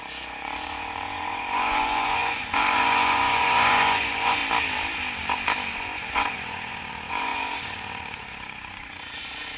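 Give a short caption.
Onboard dirt bike engine revving hard as it pulls away and accelerates along a trail.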